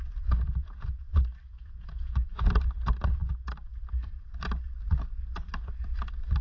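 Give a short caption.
Bafang-powered Orange Gyro e-bike ridden over loose stones and rock: a continual clatter of knocks and rattles from the bike jolting on the rough ground, over a steady low rumble.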